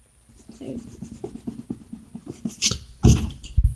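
A lump of Play-Doh being handled on a round plate: soft rubbing and small clicks, then a few dull thumps from about three seconds in as it is pressed down onto the plate.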